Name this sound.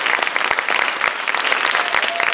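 applause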